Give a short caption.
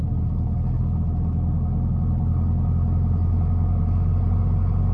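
Ford F1000 pickup's turbo diesel heard from inside the cab, accelerating through the gears: engine revs climb in each gear and drop at four upshifts. Each shift is marked by a falling whistle from the turbo.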